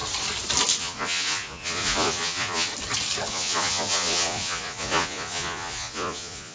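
Water from a garden hose spraying and spattering onto a wet German Shepherd puppy and a concrete floor as the dog is rinsed of shampoo.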